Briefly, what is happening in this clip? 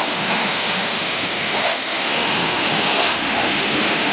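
Pressure-washer lance spraying a steady high-pressure jet of water onto a car's alloy wheel and tyre, a continuous hiss.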